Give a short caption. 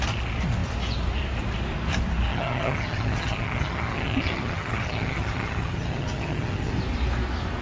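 Outdoor ambience: small birds chirping, with many short, high chirps scattered throughout, over a steady low background hum.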